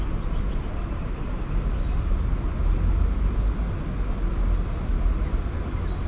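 Outdoor city ambience: a steady low rumble of distant road traffic.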